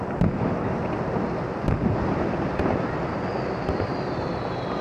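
Aerial fireworks shells bursting: four sharp bangs spaced about a second apart over steady background noise, with a faint high whistle slowly falling in pitch near the end.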